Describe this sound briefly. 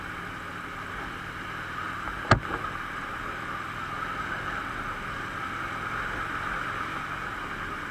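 Steady rush of wind and engine noise from a Harley-Davidson SuperLow's V-twin cruising in traffic, heard from the rider's camera.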